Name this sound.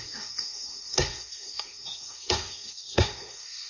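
tool strikes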